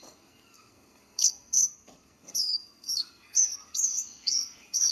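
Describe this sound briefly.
Newborn macaque squealing.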